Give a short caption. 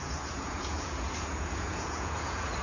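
Steady high-pitched drone of forest insects, with a low rumble underneath.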